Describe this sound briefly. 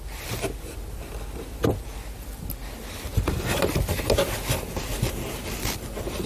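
A screwdriver prying plastic push-pin trim retainers out of a car's interior trim panel.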